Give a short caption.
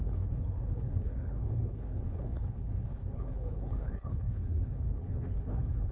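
B&O #6405 diesel locomotive running along the track with a steady low engine rumble.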